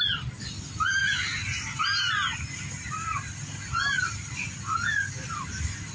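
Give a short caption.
A very young kitten mewing over and over.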